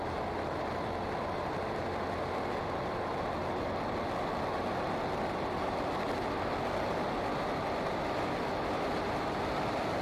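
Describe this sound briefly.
KTM 950 SMR's V-twin engine running at steady road speed, its pitch drifting only slightly, under a loud, even rush of wind and road noise on the bike-mounted camera's microphone.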